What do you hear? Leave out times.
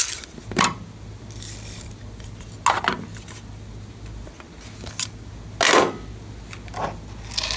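Small plastic pots of sequins and glitter being handled and their contents shaken out onto slime in a glass dish: irregular rustles, clicks and taps, with a few sharper clacks.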